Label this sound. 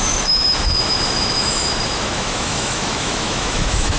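wildlife calls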